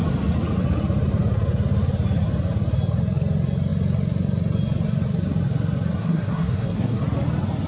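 Low, steady rumble of a distant motor engine, a little louder in the middle and easing off near the end.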